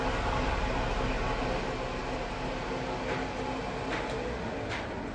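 Metal lathe running steadily with a dense mechanical hum while a cutting tool turns a hydraulic-jack seal. The running gets gradually quieter, and a few light clicks come in during the second half.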